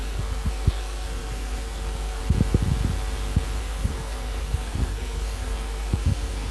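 Steady low hum with scattered soft, dull thumps, the loudest about three-quarters of the way through: handling noise from the camera being moved in close.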